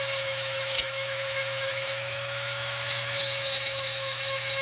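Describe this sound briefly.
Dremel rotary tool with a small grinding stone running at a steady high whine while it grinds the cutter teeth of a chainsaw chain, the grinding on the metal varying over the whine. It is sharpening the underside of each tooth to put a fresh cutting hook on it.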